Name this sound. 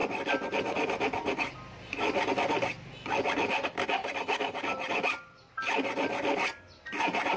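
file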